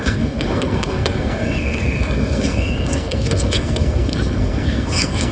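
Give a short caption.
Puppies moving about on a tiled floor by metal bowls.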